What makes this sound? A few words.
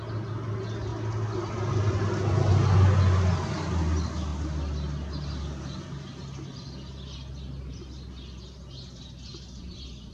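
engine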